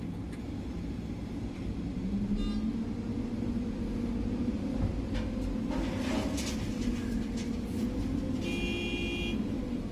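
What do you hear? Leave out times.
Excavator engine running steadily under working load, heard from inside the cab.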